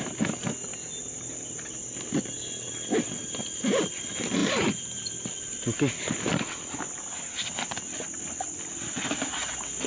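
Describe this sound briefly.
Steady high-pitched drone of forest insects.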